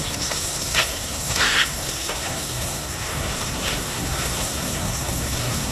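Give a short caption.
Garden hose nozzle spraying water onto dock decking, a steady hiss of spray.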